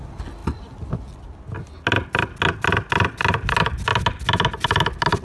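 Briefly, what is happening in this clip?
Chef's knife slicing red cabbage into thin strips on a wooden cutting board.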